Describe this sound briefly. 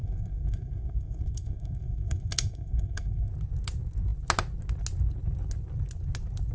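Fire burning in a fireplace, crackling: irregular sharp pops and snaps over a steady low rumble of flame.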